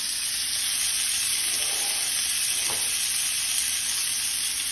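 Tuna steaks crusted in sesame seeds searing in hot sesame oil in a cast-iron skillet: a steady sizzle, with one faint click about three seconds in.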